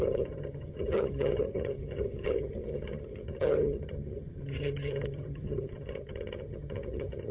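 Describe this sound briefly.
Pickup truck crawling over a rocky dirt trail: a low, steady engine drone with frequent knocks, clatters and rattles as the vehicle jolts over the rocks.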